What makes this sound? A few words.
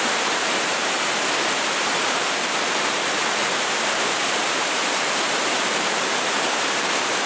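dam spillway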